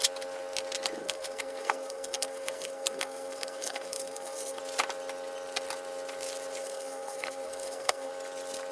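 Plastic packaging and bubble wrap crinkling and crackling as a parcel is slit open with a utility knife and torn apart by hand: many irregular sharp crackles over a faint steady hum.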